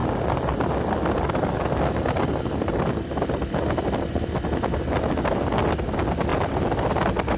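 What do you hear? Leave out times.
Wind buffeting the microphone of a moving motorcycle, over the steady running of its engine and tyres on the road.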